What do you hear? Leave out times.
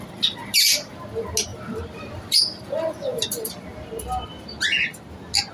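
Aviary lovebirds giving sharp, high-pitched shrieking calls in short separate bursts, a dozen or so spread over the time.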